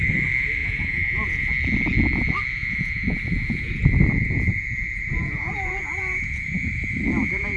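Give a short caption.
A night chorus of insects, a steady high-pitched trill that never breaks, with footsteps squelching and rustling along a muddy field bund underneath.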